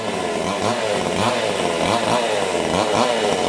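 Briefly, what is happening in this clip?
Oxford two-stroke gasoline chainsaw running and being revved repeatedly.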